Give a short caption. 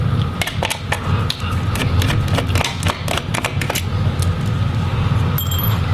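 Many small metallic clicks and rattles from a screwdriver backing out the screws that hold a laptop's CPU fan assembly, over a steady low hum.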